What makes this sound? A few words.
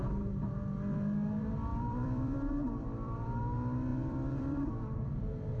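car engine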